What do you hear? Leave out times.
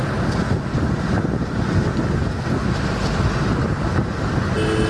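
Steady tyre and wind noise inside a car cruising at high speed.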